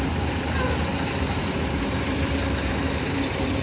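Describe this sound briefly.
A steady, low engine rumble with a humming tone that comes and goes, like an idling motor.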